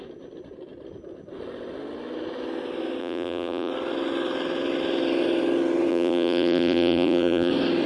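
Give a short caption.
Radio-controlled scale crawler truck driving: a steady engine-like drone with a higher whine above it that rises and falls with the throttle, and a few short knocks.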